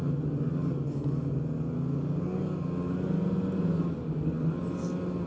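A 2015 Polaris Pro S 800 snowmobile's two-stroke twin engine running steadily at trail speed. About two and a half seconds in it rises a little, then eases off about three and a half seconds in.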